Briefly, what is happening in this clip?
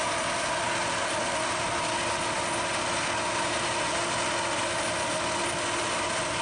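Claas Lexion 650 combine harvester working under load, picking up and threshing a ryegrass windrow: a steady, even drone of the engine and threshing gear.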